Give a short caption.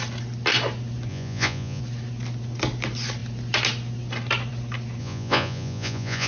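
A deck of oracle cards being shuffled by hand, with irregular sharp snaps and taps of the cards, a few of them louder. A steady low hum runs underneath.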